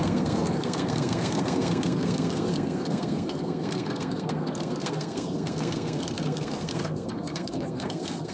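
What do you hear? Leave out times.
Car interior noise while driving.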